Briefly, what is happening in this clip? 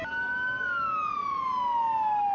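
Emergency vehicle siren wailing.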